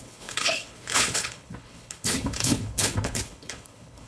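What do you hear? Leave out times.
Knife cutting through the hard rind of a large pumpkin on a cutting board: irregular knocks, cracks and scrapes.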